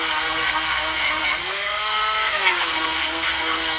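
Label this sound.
rotary tool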